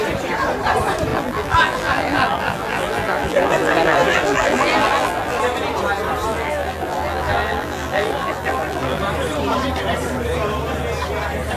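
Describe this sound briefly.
Many people chatting at once, overlapping conversations of a waiting crowd.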